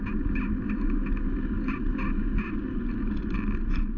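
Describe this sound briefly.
Steady road and wind rumble picked up by a camera mounted on the handlebars of a moving bicycle, with frequent small clicks and rattles of the mount over the asphalt.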